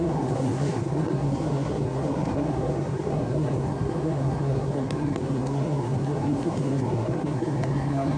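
A steady low mechanical hum, unchanging throughout, with a couple of faint sharp clicks about five seconds in and again near the end.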